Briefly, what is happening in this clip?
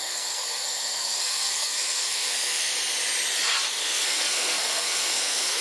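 Compressed air hissing out of a Central Pneumatic air compressor's tank through its opened outlet valve, bleeding the tank pressure down toward the pressure switch's cut-in point.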